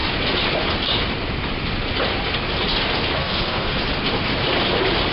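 Rain falling in a thunderstorm: a steady hiss with scattered, irregular ticks of drops striking a nearby surface.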